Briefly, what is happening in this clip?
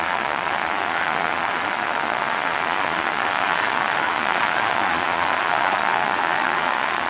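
A steady, even rushing noise with no distinct events, like continuous background roar or hiss.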